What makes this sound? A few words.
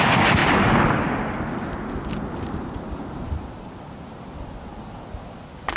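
rifle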